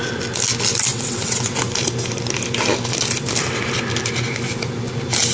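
A Pokémon card booster pack's foil wrapper being torn open and crinkled: faint scattered crackles, with sharper rips about half a second in and again near the end.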